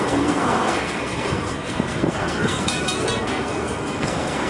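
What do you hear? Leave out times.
Freight train cars rolling past, a continuous rumble and clatter of steel wheels on the rails.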